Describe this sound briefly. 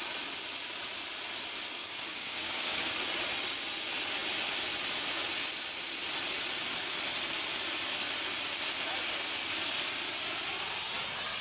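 Gas preheating torch burning with a steady, loud hiss as it heats the rail ends in the sand mould before an aluminothermic (thermite) rail weld, the preheat stage that brings the rail ends to around 750 °C.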